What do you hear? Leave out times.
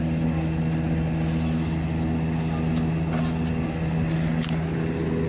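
A steady low mechanical hum, level throughout.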